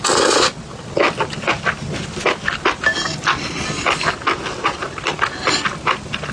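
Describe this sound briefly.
Close-miked eating of spicy enoki mushrooms in chili-oil broth.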